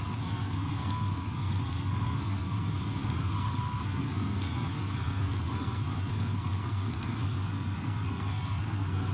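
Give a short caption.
Steady low rumble of distant road traffic, unchanging throughout, with a faint hiss of light rain over it.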